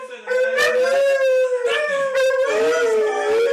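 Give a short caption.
A West Siberian Laika and Alaskan Malamutes howling together: long overlapping howls, one holding a steady pitch while others waver up and down.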